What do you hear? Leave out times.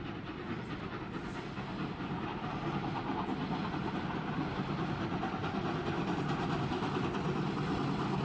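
Heritage train, with steam locomotive 3016 and Alco diesel 4490, approaching and passing close by. It grows steadily louder to a constant rumble of wheels on rail.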